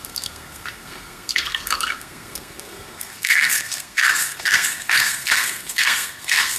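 Knife chopping something crisp on a cutting board: seven sharp strokes, about two a second, after a few light clicks and a short scrape.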